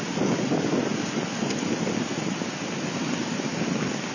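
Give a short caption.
Waterfall in full spate, swollen by heavy rain, running as a steady roar of falling water and spray.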